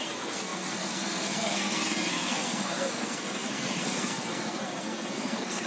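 A motor vehicle engine running steadily, with people's voices in the background.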